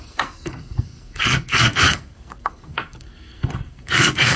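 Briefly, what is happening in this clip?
Cordless drill run in short spurts, its twist bit grinding into a brass heel plate to countersink the screw holes so the screws sit flush. It goes as quick rasping bursts in groups.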